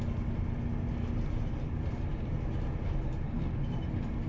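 Steady engine and road rumble heard from inside a moving bus.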